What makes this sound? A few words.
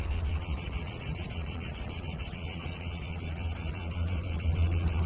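insects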